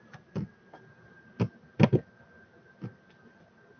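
Clicking at a computer as slides are advanced: about six short, sharp clicks at uneven intervals, while the slides are not changing over properly.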